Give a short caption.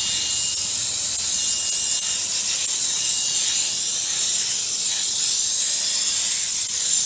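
Pressure washer jet spraying a removed car radiator and the wet, foamy ground around it: a steady hiss.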